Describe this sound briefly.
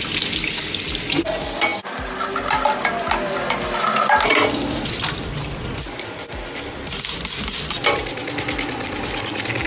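Tap water running into a washbasin and over a metal cassette-deck chassis, with clicks and clatter as the part is turned in the hands.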